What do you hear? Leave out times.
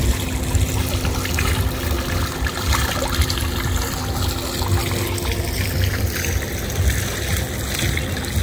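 Fountain water trickling and splashing as a steady noise, over a low fluctuating rumble on the microphone and a steady low hum.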